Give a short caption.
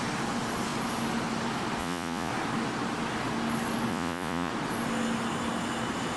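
Shinkansen 800 series bullet train moving slowly past the platform: a steady rush of running noise with a low hum that comes and goes.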